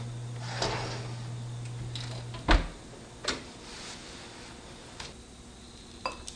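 A metal cake tin slid onto an oven rack with light scraping, then the oven door shut with a loud thump about two and a half seconds in. A low steady hum cuts off at the moment the door closes. A few light clicks follow.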